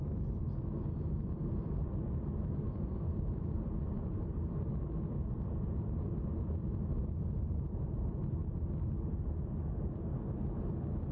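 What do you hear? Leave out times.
Steady road noise of a car at speed, heard inside the cabin: a low engine and tyre rumble.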